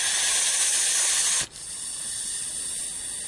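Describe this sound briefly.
Gopher snake hissing in defence, a warning to be left alone.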